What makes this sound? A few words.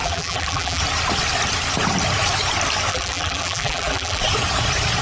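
river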